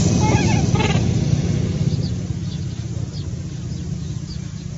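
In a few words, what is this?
engine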